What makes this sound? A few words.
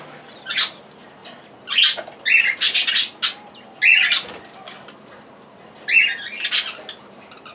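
budgerigar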